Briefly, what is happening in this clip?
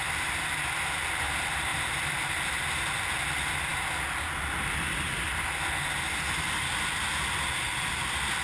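Steady rush of wind buffeting the microphone of a camera mounted on a hang glider in flight, strongest in the bass.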